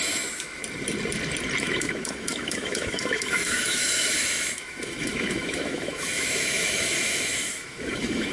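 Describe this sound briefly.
Scuba regulator breathing underwater: a hiss on each inhale.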